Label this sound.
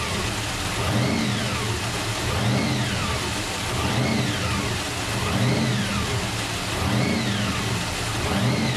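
boat engine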